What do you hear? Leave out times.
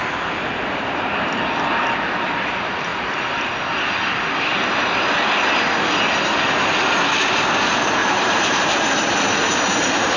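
Airbus A330-300 jet airliner on final approach with its Rolls-Royce Trent 700 turbofans at low power, passing close overhead.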